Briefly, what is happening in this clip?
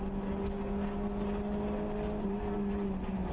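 Vauxhall Nova rally car's engine heard from inside the cabin, running hard on a stage.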